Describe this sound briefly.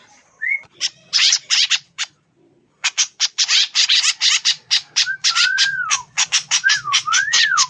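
Several caged white-breasted woodswallows calling as they are hand-fed. They give fast runs of harsh rasping chatter mixed with short whistled notes that rise and fall, in bouts with brief pauses between.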